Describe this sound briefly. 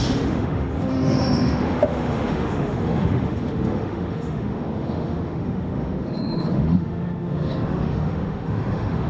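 City street traffic passing close by.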